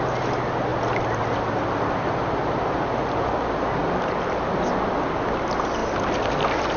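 River current flowing over a shallow riffle: a steady, even rush of water.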